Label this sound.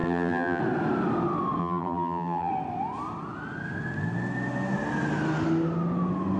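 fire engine siren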